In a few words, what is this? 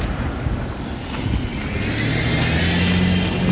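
car traffic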